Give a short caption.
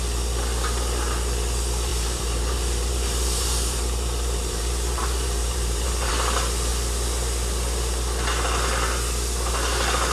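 Truck-mounted borewell drilling rig running while drilling: a steady low engine drone under a constant hiss.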